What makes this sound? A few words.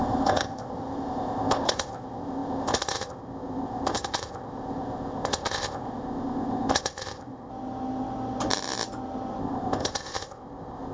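MIG welder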